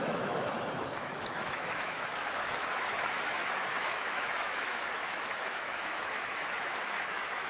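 Audience applauding, breaking out at once and holding steady.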